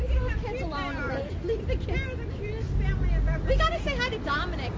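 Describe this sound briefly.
Indistinct talking by several people, over a steady low rumble.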